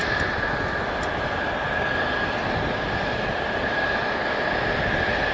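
Mitsubishi F-2B's single F110 turbofan engine running at low power on the ground: a steady high whine over a low rumble.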